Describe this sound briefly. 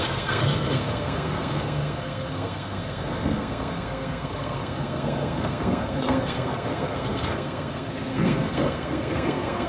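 Caterpillar tracked excavator with a tiltrotator running steadily as its upper structure swings round and the boom lifts, with scattered metallic clinks and knocks.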